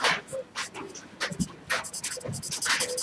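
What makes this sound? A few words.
marker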